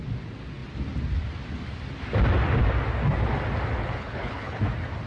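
Steady rain with thunder rumbling, swelling suddenly about two seconds in.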